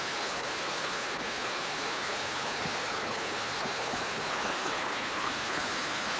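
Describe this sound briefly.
Steady rush of a shallow river running over stones, with road traffic swelling and fading past now and then.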